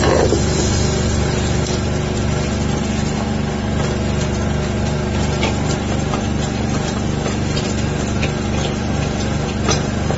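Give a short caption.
Beaten eggs frying in a covered pan on a gas burner: a faint, steady sizzle under the glass lid.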